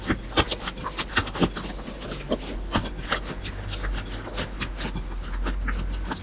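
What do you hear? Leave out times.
Blue slime being squeezed and kneaded by hand in a glass bowl of water: irregular wet squelches, pops and crackles.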